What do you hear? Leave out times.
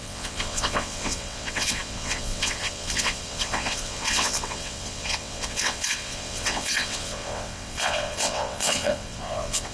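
Scattered clicks, taps and light clinks of cookware being handled, including the metal lid of an Afghan pressure cauldron, over a low rumble.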